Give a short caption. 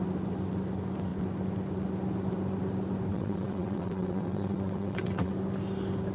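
Car engine and road noise heard from inside the cabin while driving, the engine note stepping to a new pitch a few times.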